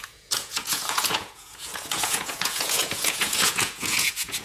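Clear plastic sleeves of sticker and paper packets crinkling and rustling as they are handled and laid down, with a sharper tap about half a second in and a run of irregular quick crackles.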